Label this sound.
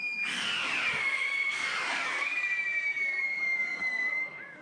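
firework rocket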